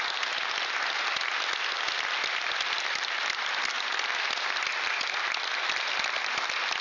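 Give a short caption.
Audience applauding.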